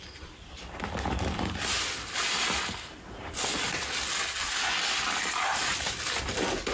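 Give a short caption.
Sponges squeezed and kneaded by hand in a basin of thick soapy foam.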